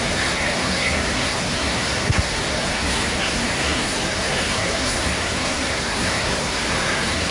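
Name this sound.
rain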